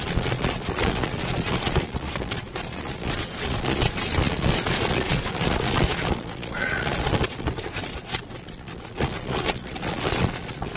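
Wind buffeting the fabric of an ice-fishing tent, giving irregular rustles and soft knocks that rise and fall in gusts.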